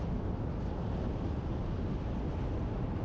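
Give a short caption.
A car driving steadily on a paved road: a low, even rush of tyre and wind noise.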